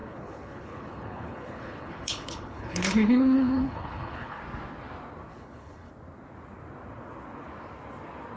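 Two quick snips of small scissors cutting crochet yarn just before two seconds in, followed by a woman's short rising hum, the loudest sound here, over a steady faint hiss.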